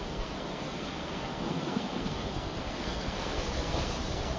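Small sea waves washing against the rocks of a jetty, with wind rumbling on the microphone.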